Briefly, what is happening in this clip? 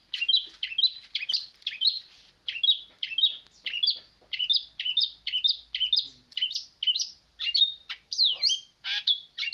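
Caged long-tailed shrike (cendet) calling.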